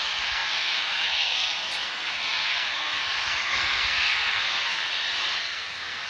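Safety valve of NSWGR 59 class steam locomotive 5917 lifted and blowing off steam in a steady, loud hiss: the boiler is at full pressure while the engine stands and uses no steam.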